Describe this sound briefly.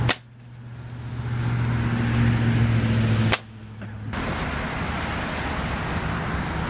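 An engine running steadily with a low hum.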